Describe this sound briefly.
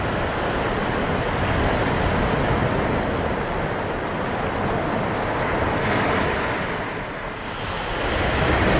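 Small waves breaking and washing up a sandy beach.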